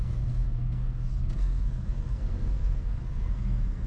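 Car engine and tyre rumble heard from inside the cabin while driving, a steady low drone.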